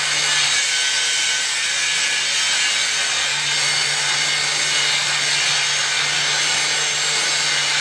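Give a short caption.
Angle grinder running steadily while grinding into metal and throwing sparks, a continuous hiss and whine over the motor's hum.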